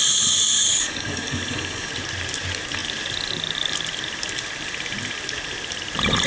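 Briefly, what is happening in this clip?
Scuba diver breathing through a regulator, heard underwater.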